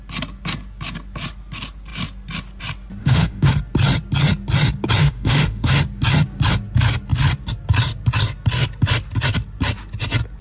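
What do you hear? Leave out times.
Food being grated by hand.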